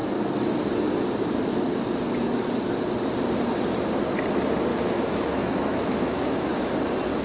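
Steady outdoor background: a low, even hum with a thin, steady high-pitched whine over it, and no distinct events.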